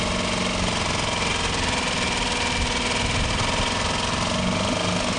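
Tohatsu MFS3.5A 3.5 HP single-cylinder four-stroke outboard idling steadily, warming up just after a cold start.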